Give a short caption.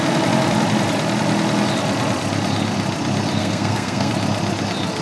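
A 1975 Toyota Hilux pickup's four-cylinder engine idling steadily.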